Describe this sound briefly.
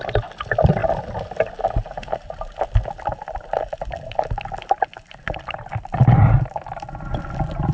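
Underwater sound at a diver's camera.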